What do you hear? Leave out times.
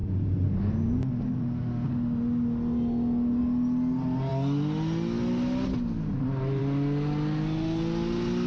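Single-turbo Nissan 370Z's 3.7-litre VQ37VHR V6 heard from inside the cabin, accelerating hard.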